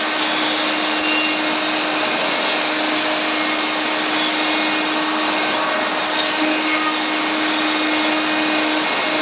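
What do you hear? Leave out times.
Bosch compact router running at high speed as the CNC spindle, its bit cutting a square outline into plywood, with a shop vacuum drawing dust at the bit. The noise holds steady.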